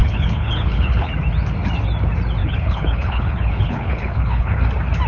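Wild birds calling: a run of quick, high chirps in the first half and a few lower short calls later, over a steady low rumble.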